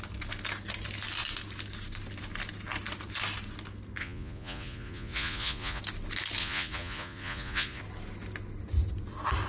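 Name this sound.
onion peeling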